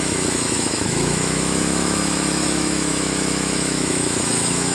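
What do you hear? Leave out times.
A 10 hp Briggs & Stratton lawn tractor engine running on a newly fitted one-piece Flo-Jet carburetor, just after starting.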